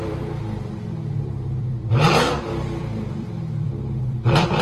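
2021 Dodge Challenger Hellcat's 6.2-litre supercharged Hemi V8 revved three times from idle through Black Widow Race Venom mufflers with the resonator deleted. Each rev climbs quickly and drops back to a steady idle, about two and a half seconds apart.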